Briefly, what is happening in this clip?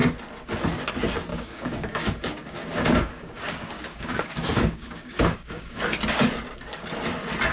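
Plastic packing wrap crinkling and rustling as it is handled and pulled out of a cardboard box.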